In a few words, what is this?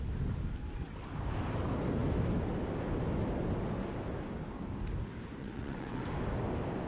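waves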